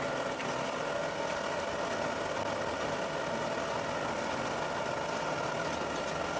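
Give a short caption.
Woodworking power tool cutting wood.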